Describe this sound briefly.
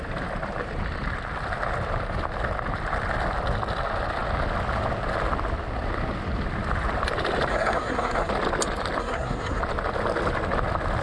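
E-bike tyres rolling over loose gravel and dirt on a fast downhill freewheel, a steady rumble with wind rushing over the microphone.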